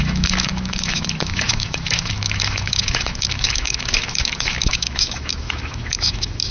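Dense irregular crackling and clicking from a collar-mounted camera's microphone rubbing and knocking against the dog's fur and collar as the dog moves, over a steady low rumble.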